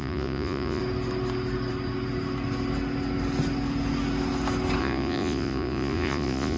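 A steady low electrical hum, with a few faint short scuffs and clicks in the second half as the cat grapples with a hand and arm.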